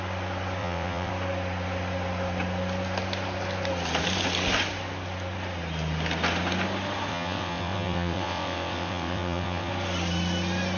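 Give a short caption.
Tigercat H822C tracked harvester's diesel engine running steadily under hydraulic load.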